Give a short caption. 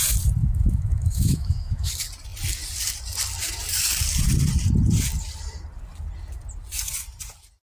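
Footsteps crunching through dry fallen leaves in uneven bursts over a steady low rumble.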